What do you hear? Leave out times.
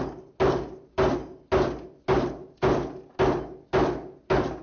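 Hammer blows peening over the broken-off bolt ends of a bolt solid plate conveyor belt fastener splice, mushrooming them so the nuts cannot back off.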